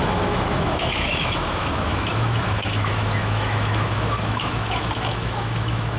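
Metal ladle scooping through broth in a steel stockpot: liquid dripping and splashing back into the pot as meat is lifted out, with a single sharp metal clink of the ladle against the pot about three seconds in.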